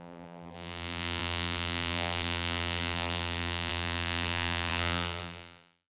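High-pressure water jet blasting from a hand lance: a loud, steady hiss of spray over the steady drone of the engine-driven high-pressure pump unit. It starts abruptly about half a second in and fades out near the end.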